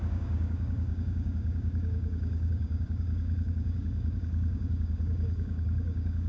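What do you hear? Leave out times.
Quad bike (ATV) engine idling steadily close by, a loud, even low hum.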